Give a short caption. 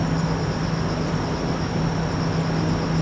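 Steady night-time outdoor ambience: a constant low hum and an even haze of distant city traffic noise, with insects trilling steadily high above. No clear firework bang stands out.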